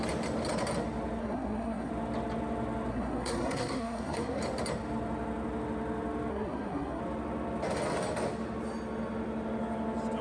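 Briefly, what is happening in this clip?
Blanchard No. 20 vertical rotary surface grinder running: a steady hum with several even tones, broken by four short, louder noisy bursts.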